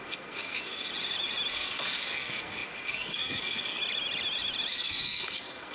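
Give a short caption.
Electric motor and gear drivetrain of an Axial radio-controlled truck whining, its pitch rising and falling as the throttle is worked, with several short breaks where it stops.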